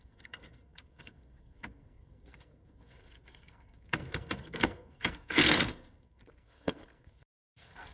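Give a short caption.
Light clicks of a wrench on a bolt of the RV slide-out frame.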